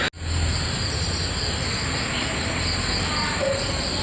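Steady insect chorus: a constant high trill with a quicker pulsing one just below it. The sound cuts out for a moment shortly after the start.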